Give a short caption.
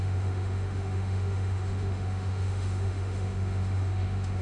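A metal spatula scrapes and clinks on a flat dosa griddle as the dosas are lifted and rolled.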